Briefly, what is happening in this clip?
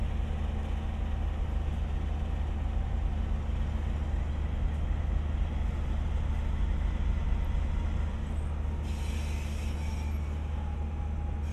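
Indian Pacific passenger train's diesel locomotive running with a steady low rumble and a hum, with a faint whine coming and going.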